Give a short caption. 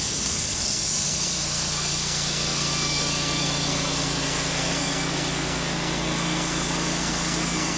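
Gas engine of an EZ Boardwalk 40 bandsaw mill running steadily under load while the band blade saws along a log, the saw head pushed by hand down the track.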